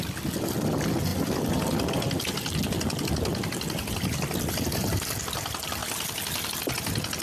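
Wind buffeting the microphone with a low rumble, and from about three seconds in a boat engine clattering in a fast, even rhythm, running at full throttle.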